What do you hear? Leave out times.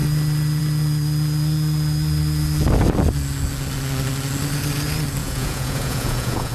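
Multirotor drone's brushless motors and 13-inch carbon propellers humming steadily from the onboard camera, the pitch drifting a little as it hovers and descends.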